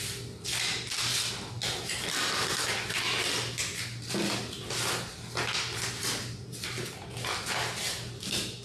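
Paper banknotes rustling in the hands as they are sorted and counted, in irregular bursts about once or twice a second.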